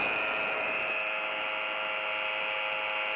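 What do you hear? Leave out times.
Ultralight hang-glider trike's engine running steadily in flight, a high-pitched drone, with wind rushing over the microphone.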